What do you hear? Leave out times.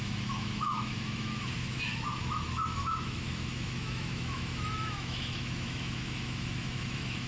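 A Nissan car's engine idling with a steady low hum.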